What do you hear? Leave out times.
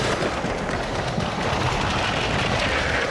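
Lego 12V toy train running on its track, heard close-up from on board: rapid clicking and rattling of the wheels over the rails with a running rumble.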